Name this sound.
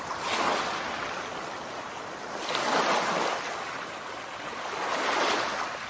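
ocean waves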